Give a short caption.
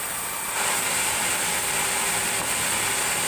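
Sawmill band saw running, cutting meranti wood with a loud steady high hiss.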